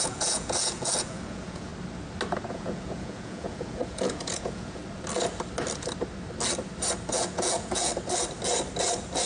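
A socket ratchet clicks as it backs out a 10 mm bolt holding an A-pillar trim panel. The clicking comes in rapid even runs of about three to four strokes a second, with a few scattered clicks in a pause in the middle.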